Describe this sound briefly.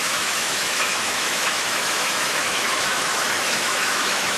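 Dense, steady rain texture played from an Omnisphere 2 patch built from field-recorded night rain.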